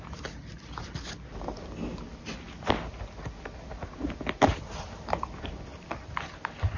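A small dog gnawing on a worn leather baseball: irregular clicks and scrapes of teeth on the ball's cover.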